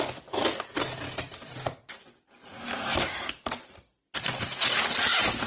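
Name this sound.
handling noise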